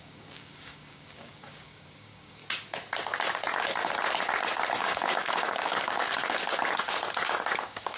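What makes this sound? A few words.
applause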